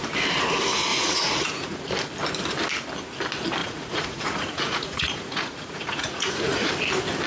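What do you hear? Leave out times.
Close-miked chewing and biting of rolled omelette and kimchi, with soft wet mouth sounds and frequent small clicks of chopsticks and spoons on bowls.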